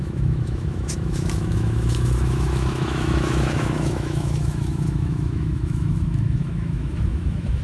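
Steady low rumble of road traffic, with a vehicle passing that is loudest about three and a half seconds in. A few light clicks about a second in.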